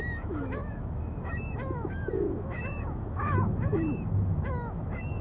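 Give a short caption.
Geese honking, many short calls one after another all through.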